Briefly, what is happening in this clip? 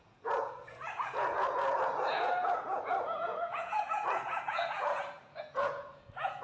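A puppy barking and howling.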